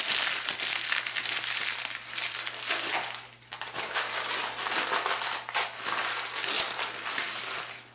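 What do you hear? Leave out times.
Thin phone book pages being crumpled and crushed by hand: dense, crackly paper crinkling in long stretches, broken by short pauses.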